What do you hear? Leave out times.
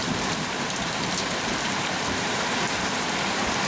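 Heavy rain pouring steadily on lawn, leaves and a pond.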